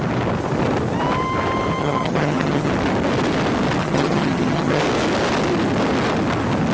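Loud, steady rush of Horseshoe Falls' pounding water and spray, mixed with heavy wind buffeting the microphone on the open top deck of the Maid of the Mist boat. About a second in, a brief high held call cuts through for about a second.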